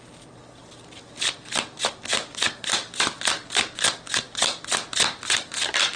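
Tarot cards being shuffled by hand: after a short quiet, a quick, even run of card slaps, several a second, starting about a second in.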